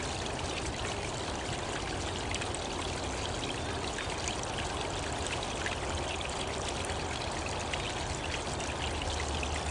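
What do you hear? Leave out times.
A small brook running steadily, the water's babble an even rush.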